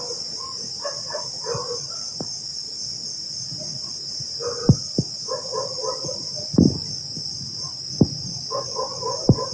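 Several dogs barking in the distance over a steady, high chorus of night insects. About five sharp knocks, the loudest sounds, come in the second half.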